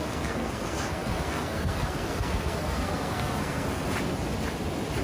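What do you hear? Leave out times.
Steady rushing of a shallow rocky stream's rapids mixed with wind buffeting the microphone.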